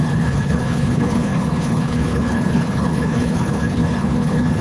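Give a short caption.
Inside a Volgabus 5270G2 city bus under way: its Yuchai YC6L280N-52 compressed-natural-gas six-cylinder engine drones steadily, the pitch climbing slowly and growing louder as the bus gathers speed.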